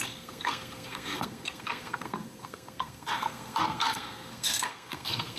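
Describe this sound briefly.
Irregular clicks and short scrapes of a screwdriver and fingers working small plastic tubes off the fittings of a diaphragm pump housing.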